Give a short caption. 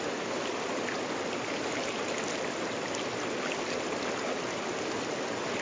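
Fast-flowing river rushing over and around rocks, a steady unbroken rush of water.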